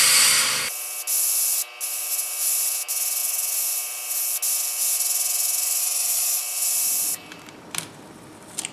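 Airbrush spraying paint: a steady hiss of air that, after about a second and a half, takes on a faint whistling tone, then stops near the end, followed by a couple of faint clicks.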